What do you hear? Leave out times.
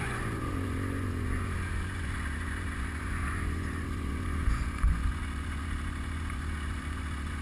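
Yamaha Nytro snowmobile's four-stroke three-cylinder engine revving hard under load in deep powder, its pitch rising and falling with the throttle.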